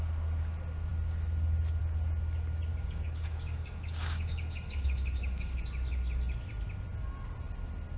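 A bird calling a rapid, evenly spaced series of high chirps for about four seconds, starting around the middle, with one brief sharper sound as it begins. A steady low rumble runs underneath.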